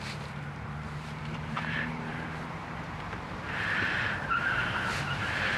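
A vehicle engine idling as a steady low hum. A higher hissing noise joins about three and a half seconds in.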